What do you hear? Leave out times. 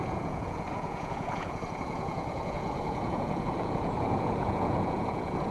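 Small fishing boat's engine running steadily under way, with water rushing along the hull.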